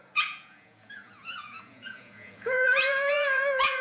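Chihuahua howling: a short yip about half a second in, some faint wavering whimpers, then a long, steady, high-pitched howl that begins under three seconds in and is still going at the end.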